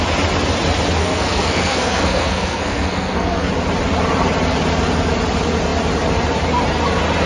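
Steady low drone of a military helicopter's rotor and engines flying overhead, mixed with the hiss of breaking surf.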